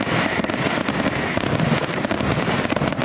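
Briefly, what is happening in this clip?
Fireworks display: a dense, continuous run of bangs and crackling from many shells bursting at once.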